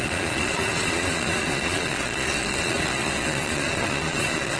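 Sugar beet piler running: a steady, loud machinery noise with several constant high whining tones, as its conveyors and rollers carry beets up the boom onto the pile.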